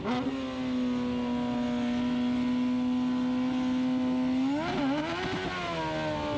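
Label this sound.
motorcycle engine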